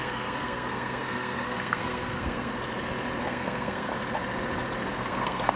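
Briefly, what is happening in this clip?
Steady machine hum holding several constant tones.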